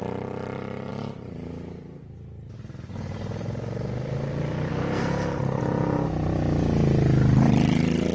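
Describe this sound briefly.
Cruiser motorcycle engine running after being started, its note rising and falling with the throttle as the bike is ridden.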